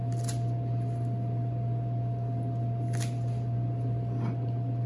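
Steady low mechanical hum with a faint steady higher tone above it, as from kitchen machinery or ventilation, with three faint clicks of hands handling things at the work table.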